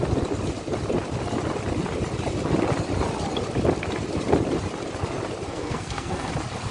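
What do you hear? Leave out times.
Purse seine fishing boat under way at sea: wind buffeting the microphone over water rushing and splashing along the hull, in uneven gusts.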